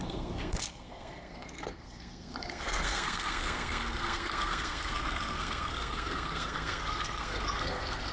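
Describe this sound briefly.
Fishing reel being wound, a light mechanical ticking in runs.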